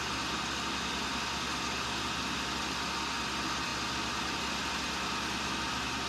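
No. 2 tool and cutter grinder running steadily, an even machine hum and hiss with no change.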